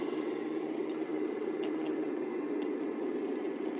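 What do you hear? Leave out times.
A 1/14 scale RC semi truck's electric motor and gearbox running steadily: an even whirr with a faint high tone over it.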